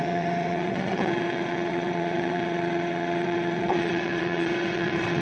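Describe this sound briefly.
Palfinger loader crane's hydraulic drive running with a steady whining hum as the boom swings the grab bucket of manure.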